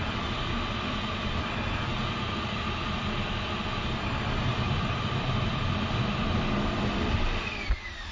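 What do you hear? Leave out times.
AV-8B+ Harrier II's Rolls-Royce Pegasus vectored-thrust turbofan heard from inside the cockpit: a loud, steady jet noise with a whine while hovering for the vertical landing.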